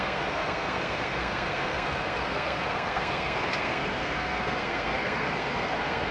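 Steady rushing noise inside the flight deck of a Boeing 767 in flight: airflow over the nose and windscreen mixed with engine and air-conditioning noise, with a faint steady high whine running through it.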